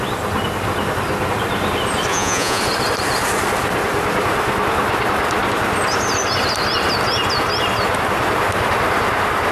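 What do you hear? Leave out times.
GWR 4575 class small prairie tank locomotive 5541 approaching with its train, the rumble of the train growing steadily louder throughout. A songbird sings short repeated trilled phrases over it.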